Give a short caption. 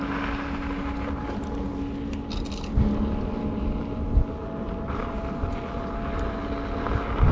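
Wind on the microphone and tyre noise from an electric unicycle rolling over a gravel dirt road.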